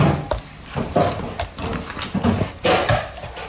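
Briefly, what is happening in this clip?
Large kitchen knife slicing raw chicken breast on a wooden cutting board, with irregular sharp knocks of the blade against the board, a few much louder than the rest.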